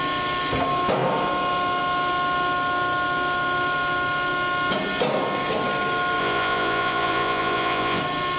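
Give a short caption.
Hydraulic pump of a 70-ton Betenbender hydraulic shear running, a steady whine of several tones over a hum.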